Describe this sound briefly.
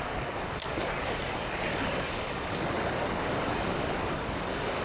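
Small surf waves washing in at the water's edge, a steady wash that swells and eases.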